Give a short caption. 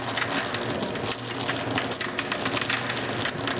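Many small pieces of gum rattling against the stainless steel pan of an industrial feeder, a dense and continuous clatter of tiny clicks. Under it runs a steady low machine hum.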